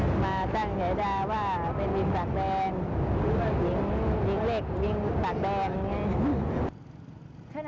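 A woman talking over steady street traffic noise. The traffic noise and her voice cut off suddenly about seven seconds in, leaving a much quieter background.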